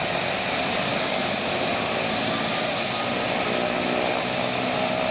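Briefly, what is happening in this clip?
Pilatus PC-9 turboprop engines starting up on the ground.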